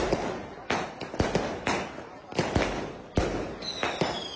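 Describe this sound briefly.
Fireworks going off in quick succession.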